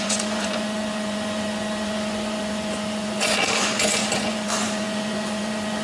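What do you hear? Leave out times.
Small plastic Lego minifigure pieces clicking and rattling as they are handled on a table.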